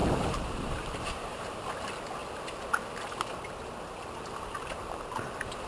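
Water sloshing and splashing in a paddling pool as a Samoyed noses about in it, louder at the start. Small splashes and drips follow.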